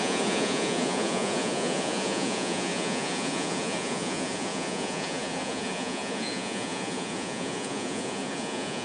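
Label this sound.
passenger train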